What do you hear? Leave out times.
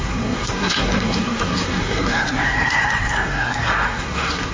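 Shih Tzu puppy eating raw meat from fingers, smacking and licking in a string of small wet clicks.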